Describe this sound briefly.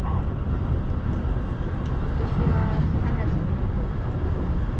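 Steady running rumble of a commuter electric train heard from inside the carriage, wheels rolling on the rails. Faint passenger voices sit underneath.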